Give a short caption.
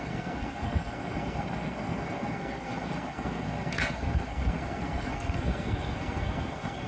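Steady background hum of room noise, with soft handling sounds from a plastic Pyraminx puzzle and laptop keys.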